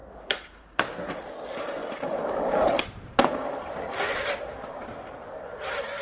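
Skateboard ollie on asphalt: a sharp tail pop about half a second in, the landing about half a second later, then the wheels rolling and growing louder. After a cut, another sharp clack of the board hitting the ground is followed by more wheel rolling.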